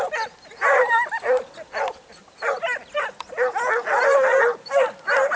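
A pack of hounds baying together while running a hare's scent trail, several voices overlapping in wavering, yelping cries that come in repeated runs.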